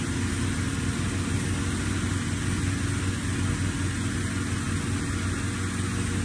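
An engine running steadily, a low hum under an even hiss.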